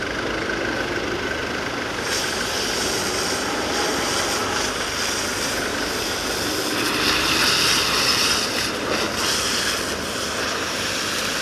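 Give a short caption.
Forklift engine running steadily as the forklift works.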